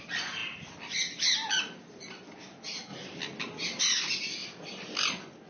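Caged parrots squawking: a series of short, harsh screeches at irregular intervals, the loudest about a second in and again about three and a half seconds in.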